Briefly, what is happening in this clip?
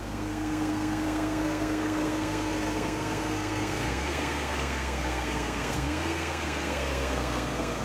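1993 Toyota pickup's 22RE four-cylinder fuel-injected engine idling steadily.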